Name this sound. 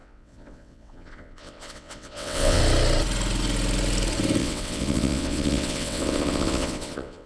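sewing machine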